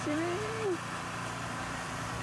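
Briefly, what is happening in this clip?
A steady low motor hum under constant background noise, of the kind an idling vehicle engine makes.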